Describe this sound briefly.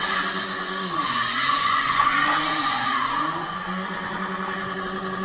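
Van engine held at high revs while a drive wheel spins against the road surface, smoking.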